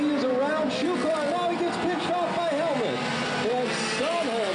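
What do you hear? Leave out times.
An indistinct voice talking without a break, over the steady noise of race cars running laps on a short oval track.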